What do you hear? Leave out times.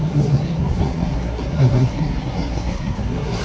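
Running noise heard from inside a moving electric passenger train: a steady low rumble of the wheels and running gear on the track, with a few faint clicks.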